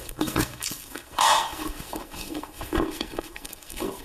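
Large plastic jar being opened and handled: the lid twisted off with knocks and clicks, and a sharp plastic crackle about one and a half seconds in.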